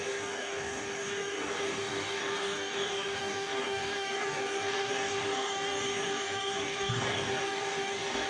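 High-speed engraving spindle of a CNC wood lathe running with a steady whine while its small bit carves a flower pattern into a turned wooden column, over a constant rushing noise.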